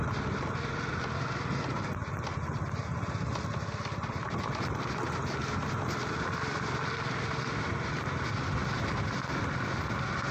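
Motorcycle engine running steadily under way, a low, rapid pulsing drone mixed with the rush of riding.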